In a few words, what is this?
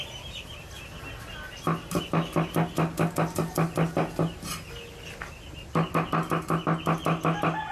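knife chopping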